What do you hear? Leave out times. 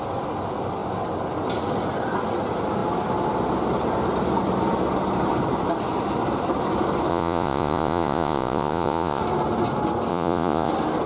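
KAI CC 206 (GE C20EMP) diesel-electric locomotive hauling a rake of passenger coaches past at close range. Its diesel engine runs steadily and the wheels roll on the rails.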